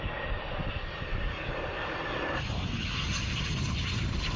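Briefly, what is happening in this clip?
Fighter jet engines at full power during takeoffs and landings, heard in several shots cut one after another: loud jet noise that changes suddenly at each cut.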